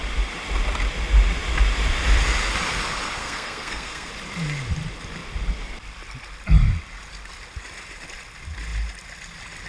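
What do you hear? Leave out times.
River rapids splashing against a kayak as it runs a wave train.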